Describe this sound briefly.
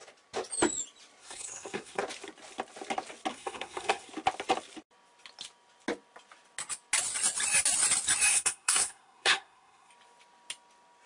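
Metal spoon clinking and scraping against a stainless steel mixing bowl as ground pork is stirred with seasonings.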